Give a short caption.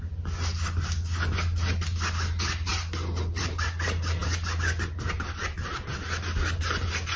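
Paintbrush bristles rubbing acrylic paint across a canvas in a quick run of short back-and-forth scratchy strokes, over a steady low hum.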